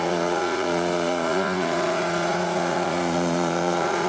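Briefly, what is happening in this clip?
3W 56iB2 twin-cylinder petrol engine and propeller of a large radio-controlled aerobatic plane running at hovering throttle, its pitch wavering slightly with small throttle changes.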